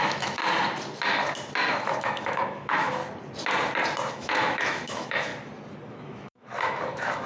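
A stone roller worked back and forth on a wet sil-batta (flat grinding stone), crushing whole spices into a paste. It makes a rhythmic rasping scrape, about two strokes a second, with a brief pause a little before the end.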